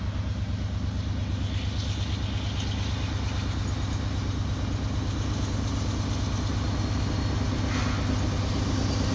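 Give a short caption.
Diesel locomotives pulling a loaded ballast train away from a stop under heavy throttle, their engines running with a deep steady drone. The drone grows louder as they approach and pass, and the engine note rises in pitch as they throttle up.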